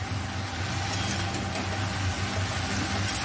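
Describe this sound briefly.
A spatula stirring leafy greens in a pan, with a few short clicks against the pan. A steady low machine hum runs underneath throughout.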